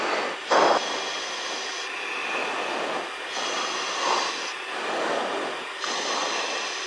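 Open cockpit intercom: a steady hiss with a person's breathing, each breath swelling and fading about every second or so. A brief, louder burst of noise comes just under a second in.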